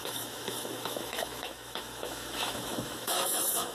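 Light, irregular taps and knocks of a wooden spoon scraping pasta sauce out of a plastic measuring cup into a cooking pot, with a short hiss near the end.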